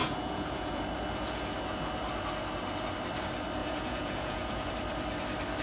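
Steady hum of a small electric bench drive motor spinning the mechanical speedometer of a Mercedes SL450 instrument cluster, with one short click about a third of half a second in.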